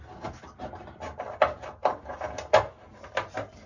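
Irregular scraping and clicking as a mounting screw is worked out of a medicine cabinet's frame, with a few sharper clicks in the middle.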